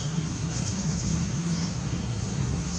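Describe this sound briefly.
Steady low drone of distant road traffic, with a few short chirps rising in pitch and several brief bursts of rapid, high trilling.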